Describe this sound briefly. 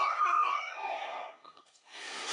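Female cat's mating cry.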